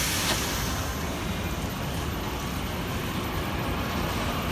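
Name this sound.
electric train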